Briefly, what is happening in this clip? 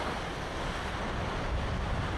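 Rough surf and choppy waves washing and breaking, with wind buffeting the microphone. It is a steady rushing noise with no distinct engine note standing out.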